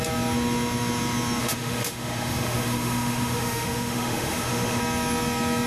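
Steady mechanical hum of factory machinery, several held tones at once, with two sharp clicks about one and a half seconds in.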